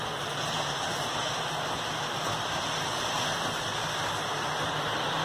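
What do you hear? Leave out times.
Several HO scale model trains running on the layout: a steady whir and rolling hiss of small motors and metal wheels on the track, with a faint low hum.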